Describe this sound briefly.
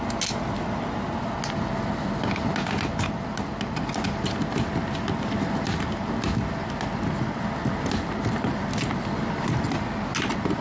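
Scattered clicks and knocks of a screwdriver and plastic parts as a toy steam locomotive's chassis is screwed back together.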